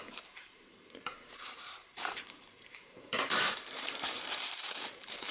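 Plastic packaging bag crinkling and rustling in short bursts as a hard drive caddy is slid out of it.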